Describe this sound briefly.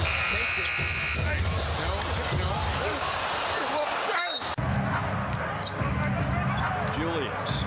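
Basketball arena game sound, with crowd noise and a ball bouncing on the hardwood court.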